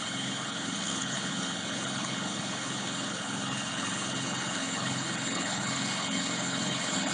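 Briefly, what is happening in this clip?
Ransomes Spider radio-controlled slope mower's petrol engine running steadily as it mows, with a regular pulsing beat, growing louder as it comes closer.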